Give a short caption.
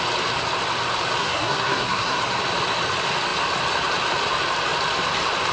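Chicken thighs frying in a stainless-steel pan: a steady, even sizzle.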